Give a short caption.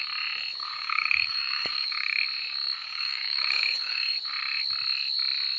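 Many frogs calling together in a dense night chorus of short, overlapping croaks, over a steady high-pitched tone.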